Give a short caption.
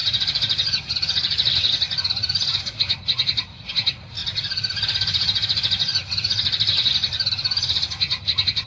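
A flock of small birds chirping in a dense, continuous chatter.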